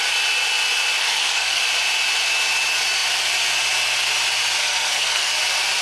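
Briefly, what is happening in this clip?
Machine polisher running steadily with its pad rubbing on car glass during glass polishing; an even, unbroken whirring hiss.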